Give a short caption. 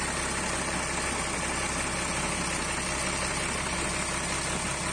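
Fendt Favorit 512C tractor's six-cylinder MWM diesel engine idling steadily, heard up close at the engine bay.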